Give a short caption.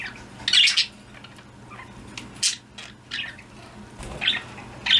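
A small flock of pet budgerigars chirping and trilling: many short, sharp, high calls from several birds, scattered irregularly and now and then coming in quick clusters.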